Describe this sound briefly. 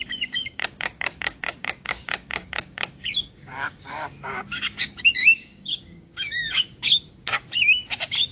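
Javan myna singing.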